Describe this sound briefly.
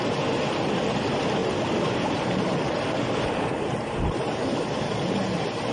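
Shallow river water rushing and splashing over boulders in small cascades, a steady even rush.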